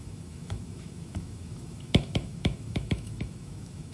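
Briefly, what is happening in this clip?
Stylus tip tapping on a tablet's glass screen during handwriting.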